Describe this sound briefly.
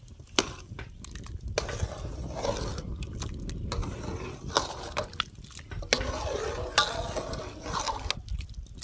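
Metal utensils clinking and scraping against cooking pots as food is stirred and handled, in irregular knocks and clicks.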